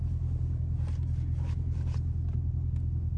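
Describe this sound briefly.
Straight-piped 5.7-litre HEMI V8 of a 2021 Dodge Durango R/T running steadily at low revs with a deep, even exhaust drone.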